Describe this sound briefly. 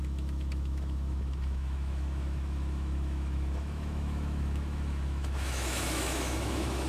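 Porsche Boxster RS60's flat-six engine idling steadily, heard from inside the cabin.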